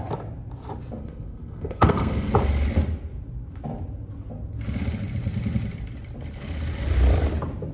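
Bruce industrial sewing machine stitching in two runs: a short burst of about a second, starting about two seconds in, and a longer run of about three seconds, starting around four and a half seconds in.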